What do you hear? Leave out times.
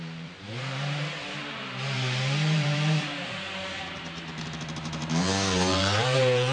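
Enduro dirt bike engines revving up and down over and over as the riders work the throttle and shift gears through the woodland trail.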